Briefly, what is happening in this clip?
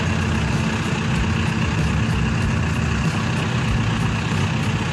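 John Deere tractor engine running steadily as the tractor creeps forward at low speed, pulling a water-wheel transplanter.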